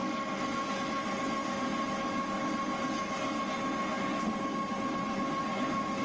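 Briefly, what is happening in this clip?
Copier 16 CB pipe severing and beveling machine cutting through a metal pipe under coolant: a loud, steady metallic ringing squeal from the cut over a continuous hiss.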